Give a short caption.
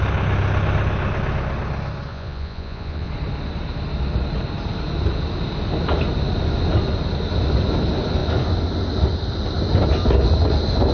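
Bombardier Flexity E2 tram moving slowly under its own power.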